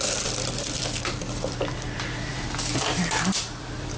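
Handling noise from a plastic paint container being picked up and worked in the hand: crinkling and scattered clicks, with a sharp click a little past three seconds in.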